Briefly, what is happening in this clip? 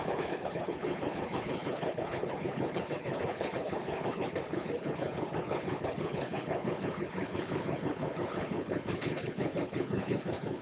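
Passenger train running steadily along the line, heard from inside the moving coach: the continuous running noise of wheels on rails.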